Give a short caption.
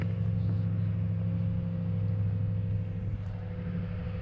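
A vehicle engine idling: a steady, even, low hum that holds at one pitch throughout.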